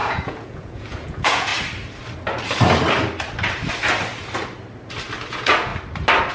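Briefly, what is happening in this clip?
A measuring cup scooping and scraping a noodle mixture out of a large stainless-steel mixing bowl, with clattering knocks as portions are tipped into aluminium foil pans.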